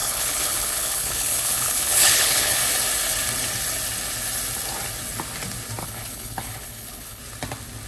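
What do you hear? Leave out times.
Diced tomato and onion tipped into a hot, oiled pot, sizzling in the hot oil.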